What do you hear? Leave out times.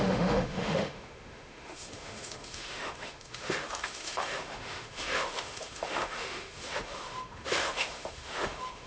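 Thick cookie dough full of chocolate chips and M&M candies being stirred by hand in a mixing bowl.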